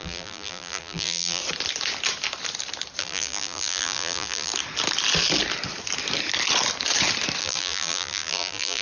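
Trading card pack wrapper being torn open and crinkled, in irregular crackling rustles that start about half a second in.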